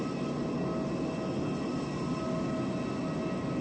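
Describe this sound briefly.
Steady high-pitched whine of aircraft turbines over a steady rushing noise on an airport apron.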